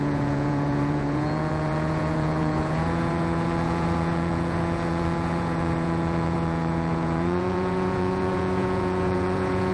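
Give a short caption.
RC flying wing's motor and propeller running in flight, heard from the airframe.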